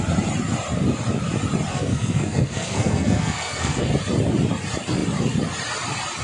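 Steady roar of a large waterfall: water pouring down a rock face and crashing into its plunge pool, with a heavy low rumble.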